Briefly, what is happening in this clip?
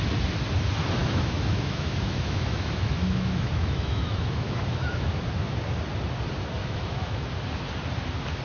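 Heavy surf.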